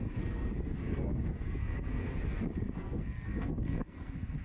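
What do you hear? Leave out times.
Mountain bike riding down a dirt trail: a steady rush of wind rumble on the microphone, with tyre noise and frequent short rattles and knocks over bumps.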